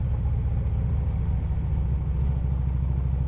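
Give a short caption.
Harley-Davidson Road Glide's V-twin engine running steadily under way.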